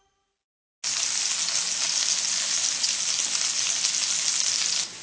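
Flour-dredged fish fillet pieces sizzling as they fry in hot oil in a skillet: a steady crackling sizzle that starts about a second in and drops quieter near the end.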